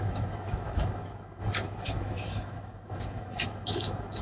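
Close-up eating sounds: wet mouth clicks and lip smacks from chewing a mouthful of rice and pork, with a few sniffs, over a steady low hum.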